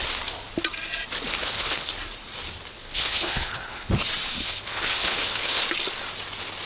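Leaves and twigs rustling as a hand reaches through the foliage of a tree branch, with a few small snaps and two short, louder rustling swishes about three and four seconds in.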